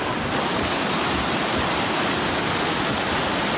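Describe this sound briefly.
River rapids rushing over rocks.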